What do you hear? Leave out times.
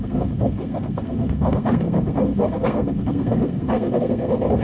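Fingers rubbing sticky tape-glue residue on a leather chair seat.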